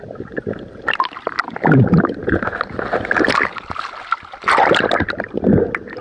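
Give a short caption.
Water gurgling and bubbling around a submerged camera, muffled as underwater sound is.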